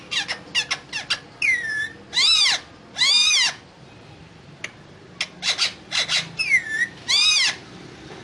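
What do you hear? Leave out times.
Caged Alexandrine and Indian ringneck parakeets calling: runs of quick clicking chatter broken by several loud, arching screeches.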